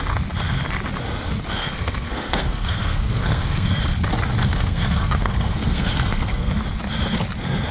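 Wind buffeting the microphone over the rumble of tyres on a dirt trail, with the Yeti SB140LR mountain bike knocking and rattling over rough ground. A short high squeak comes about once a second.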